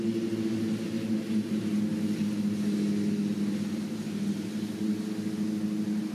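A steady low motor hum of several fixed pitches, running without a break.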